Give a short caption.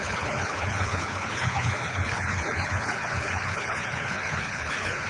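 Cow-dung dewatering plant running: the electric motors of its vertical slurry pumps and slurry moving through the hoses make a steady rushing noise with a low hum.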